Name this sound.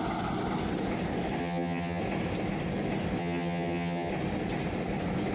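train engine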